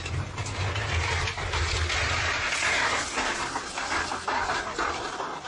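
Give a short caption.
People shouting in alarm over the rumble and crashing of a wheel loader rolling over down a snowy slope.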